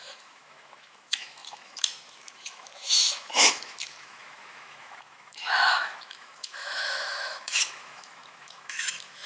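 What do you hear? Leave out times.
Close-up eating sounds: a person chewing and slurping Samyang fire noodles.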